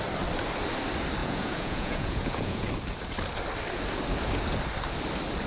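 Steady wind rush on the microphone and tyre noise from a mountain bike rolling down a dirt forest trail, with a few faint knocks.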